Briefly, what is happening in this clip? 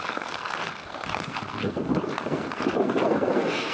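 Outdoor ice hockey play on pond ice: skates scraping and sticks clicking.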